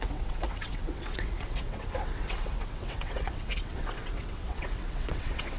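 A man biting into and chewing a mouthful of chicken burger with coleslaw: faint, irregular clicking chewing sounds close to the microphone.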